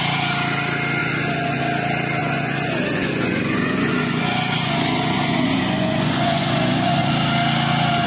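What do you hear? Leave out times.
The small engine of a Kummucit KM840/14 walk-behind meadow mower running steadily at a constant speed while cutting tall grass.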